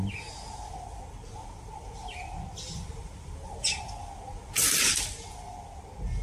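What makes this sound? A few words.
slingshot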